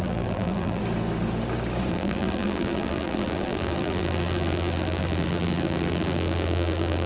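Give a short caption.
A Cessna's single piston engine and propeller running steadily, heard from the aircraft.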